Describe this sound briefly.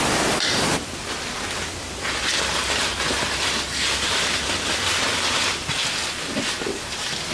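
Plastic cling film crinkling and rustling as it is stretched and pressed around a steel cake ring and plate.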